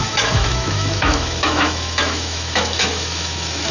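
Sweet potato slices frying on a Blackstone flat-top griddle with a steady sizzle. About seven sharp clicks of a metal utensil on the steel cooktop break in as the slices are laid down and moved.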